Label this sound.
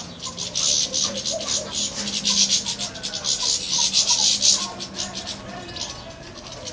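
bathing birds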